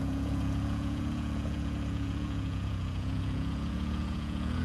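Off-road vehicle engine running steadily at low revs while crawling through deep mud ruts.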